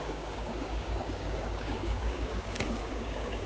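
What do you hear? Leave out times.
Creek water running steadily, with a few sharp clicks at intervals.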